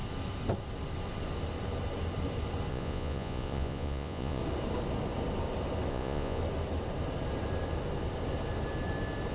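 Steady low rumble of airflow and engines heard inside an Airbus A320 cockpit on approach, with the landing gear just lowered. A single short click sounds about half a second in.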